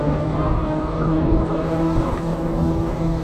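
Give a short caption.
Fat-tire e-bike rolling along pavement on heavy-duty VeeMoto E-Huntsman 20x4 tires: a steady droning hum in several tones that drifts slightly in pitch with speed, over a low rumble of wind and road noise.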